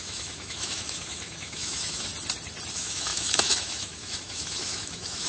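Dry reeds and grass rustling and crackling in irregular surges as someone pushes through them, with a couple of sharp snaps in the middle.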